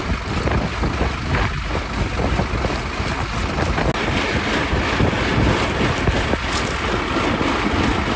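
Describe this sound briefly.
Wind buffeting a phone microphone over the steady running of a small engine, a continuous rushing noise with no breaks.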